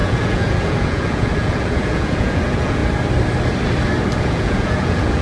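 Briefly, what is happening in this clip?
Steady low rumble of a large ship's machinery, with wind buffeting the microphone and a faint steady whine running through it.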